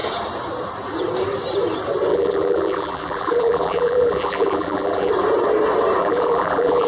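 A dove cooing: a run of short, low coos on a steady pitch, one after another, getting louder about three seconds in. A few faint high chirps come about four and a half seconds in.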